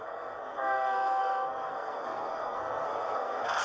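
Model diesel locomotive horn sound played from the Bachmann EZ App through an iPod touch's speaker, one short blast of about a second, over a steady engine sound from the app. A short hiss sounds near the end.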